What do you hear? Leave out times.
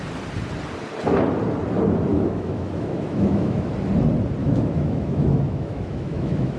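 Steady rain falling.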